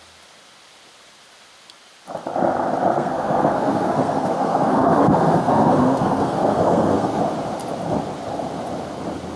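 A thunderclap: after faint hiss, thunder breaks in sharply about two seconds in, then rumbles, loudest around the middle, and slowly dies away.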